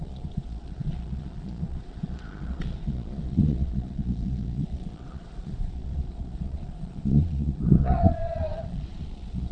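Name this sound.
beagle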